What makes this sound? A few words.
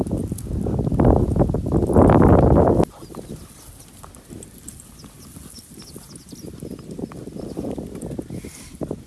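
footsteps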